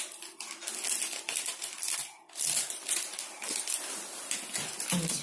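Hands handling a bangle and its plastic wrapping: irregular crinkling and rustling with scattered light clicks as the bangle is unwrapped and slipped on.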